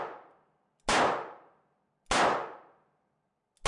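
Snub-nosed revolver firing four shots at about one-second intervals, each crack trailing off in the booth's echo.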